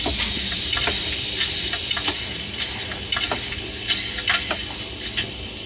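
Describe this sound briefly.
Model railway turntable turning.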